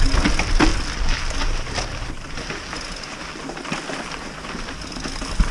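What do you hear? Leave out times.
Mountain bike rolling down a rocky dirt singletrack: tyres crunching over gravel and the bike rattling over stones.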